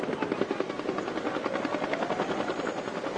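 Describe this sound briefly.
Military helicopter with a two-blade main rotor hovering low over water, the rotor beating steadily over the engine.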